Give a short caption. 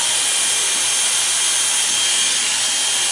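Corded electric hair clippers running steadily while shearing hair very short on the side and back of a head.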